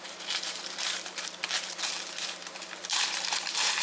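Clear plastic packaging bag crinkling as it is handled, getting louder about two and a half seconds in.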